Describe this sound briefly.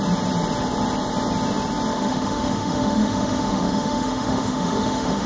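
A faint, steady electrical hum, mains hum, with low room noise.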